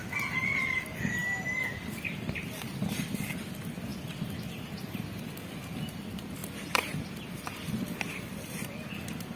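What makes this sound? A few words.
bird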